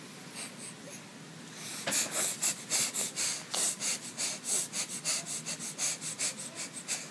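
A baby sniffling: a quick run of short sniffs through the nose, about four a second, starting about one and a half seconds in and stopping shortly before the end.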